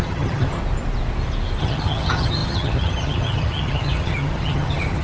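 Birds chirping faintly outdoors, a quick run of short high chirps starting about one and a half seconds in, over a low steady rumble.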